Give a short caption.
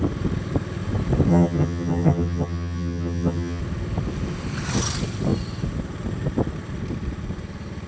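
A small motorcycle's engine running while it is ridden along a road, heard from the rider's seat.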